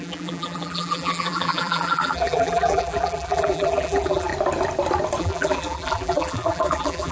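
White wine poured from a glass bottle into a wine glass: a faint trickle at first, turning into louder gurgling with small splashes from about two and a half seconds in as the glass fills.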